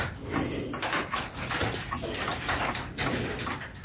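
Black Forest shelf cuckoo clock's movement ticking faintly and steadily, a few ticks a second, from its pendulum and outside escapement.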